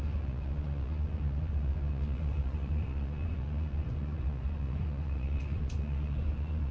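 Steady low rumble of an N700A Shinkansen at high speed, heard inside the passenger cabin, with a faint steady whine above it. A single sharp click sounds about five and a half seconds in.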